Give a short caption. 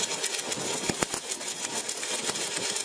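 Electric arc welding.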